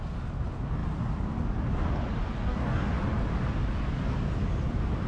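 Steady city street traffic noise, a continuous rumble of cars passing on a nearby road.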